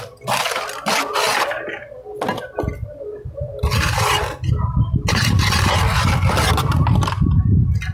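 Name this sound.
trowel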